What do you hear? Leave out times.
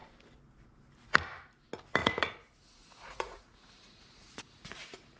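Steel tongs and a crucible clanking and clinking against the furnace rim, firebricks and an ingot mold while molten copper is lifted out and poured into the mold.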